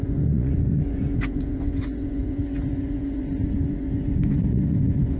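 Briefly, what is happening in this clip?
A car engine idling steadily, a constant hum.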